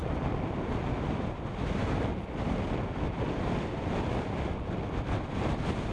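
Steady wind rush on the microphone, mixed with the tyre and rattle noise of a mountain bike riding fast down a wet, muddy dirt trail.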